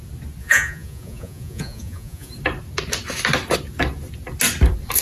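Thin plastic water bottle clicking and crackling as it is drunk from and handled: one sharp click about a second in, then a quick cluster of crackles and clicks in the last two seconds.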